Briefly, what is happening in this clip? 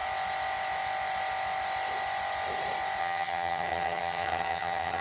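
Pressure washer running continuously: a steady whine over the hiss of its water jet.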